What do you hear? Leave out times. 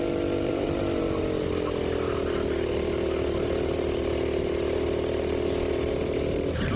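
Racing kart engine heard from onboard at race speed.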